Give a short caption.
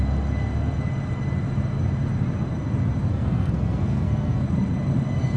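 Stadler Citylink tram-train running on street track.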